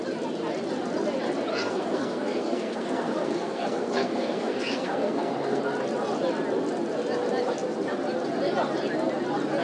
대한민국 서울특별시 서초구 서초동 산130-9 - Seoul Arts Center, Outdoor Cafe
Seoul Arts Center, Outdoor Cafe
예술의전당, 야외 까페